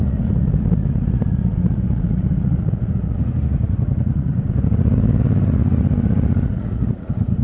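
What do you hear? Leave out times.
Triumph Bobber's 1200 cc parallel-twin engine running in city traffic.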